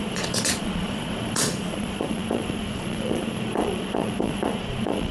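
A cleaver-style kitchen knife cutting slices off a rubber eraser on a cutting board: a few sharp clicks early, the loudest about halfway through the second second, then a run of soft taps of the blade on the board, five of them in quick succession near the end.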